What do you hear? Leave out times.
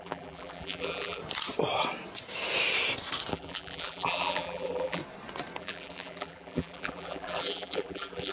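Close-miked eating sounds: a person biting and chewing cooked head meat pulled off the bone by hand, in short, irregular wet clicks and bursts.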